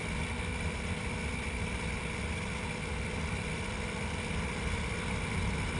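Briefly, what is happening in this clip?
KTM 300 EXC two-stroke single-cylinder enduro engine running steadily under way at road speed, heard from the handlebars.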